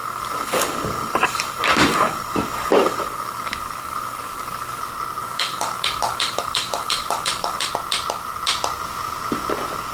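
Plastic buttons on an Equate heating pad's handheld controller clicking. A few scattered clicks and handling knocks come first, then a quick run of about a dozen clicks, roughly four a second, as a button is pressed over and over to step the heat setting. One last click comes near the end.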